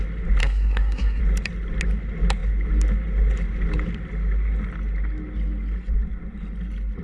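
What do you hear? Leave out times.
A kayak being paddled, heard from a camera on the bow: wind buffets the microphone, water rushes along the hull, and the paddle blades make short splashes at each stroke.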